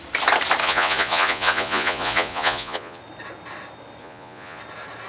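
A rapid, dense clatter of many camera shutters firing in bursts. It cuts off abruptly about three seconds in, leaving only a faint background.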